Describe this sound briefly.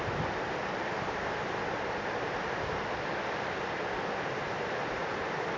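Mountain river rushing as a steady, unbroken wash of water noise. Now and then low bumps of wind hit the microphone.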